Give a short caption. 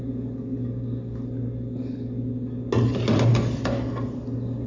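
Long metal ladle stirring and knocking against the side of a large aluminium stockpot, with broth sloshing and dripping back from the ladle.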